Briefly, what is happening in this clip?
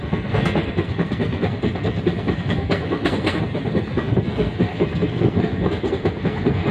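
Passenger train crossing a river bridge, heard from aboard: a steady rumble of wheels on the rails with a fast, even clatter.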